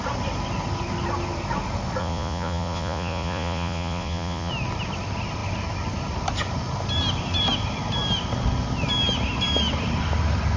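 Birds calling: a run of short, high, downward-hooked chirps, repeated and loudest in the second half, with a single sharp click about six and a half seconds in.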